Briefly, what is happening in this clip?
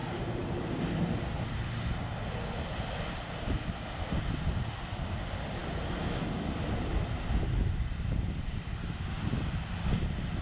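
Keikyu electric train passing slowly through a depot's automatic train washer: a steady rushing of water spray and rotating brushes over a low rumble.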